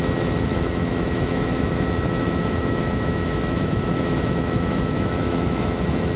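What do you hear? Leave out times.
Helicopter in flight heard from inside the cabin: a steady, unchanging drone of engine and rotor, with a constant high whine running through it.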